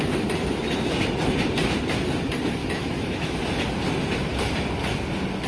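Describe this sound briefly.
R62 subway train on an elevated line approaching and pulling into the station.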